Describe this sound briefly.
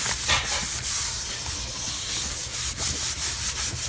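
Hands handling dot-grid journal paper pages.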